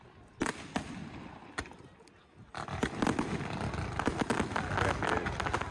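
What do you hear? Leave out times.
Fireworks display.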